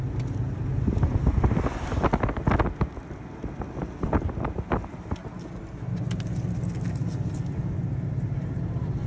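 Road noise and wind rushing in through an open window of a moving car, with a steady low rumble. The wind buffets hard and choppily between about a half and four and a half seconds in.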